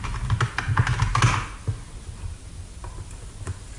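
Typing on a computer keyboard: a quick run of key clicks, ending with a louder click about one and a half seconds in. After that, only a few faint single clicks.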